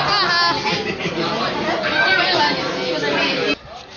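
Several voices chattering and talking over each other, breaking off shortly before the end.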